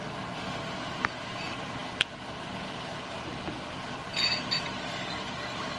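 Metal spoon stirring a sauce in a ceramic bowl, clinking sharply against the bowl about three times, then a short run of scraping and clinks about four seconds in, over a steady background rushing noise.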